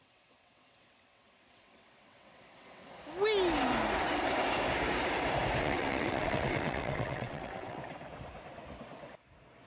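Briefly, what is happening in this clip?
A train passing close by on the seawall line.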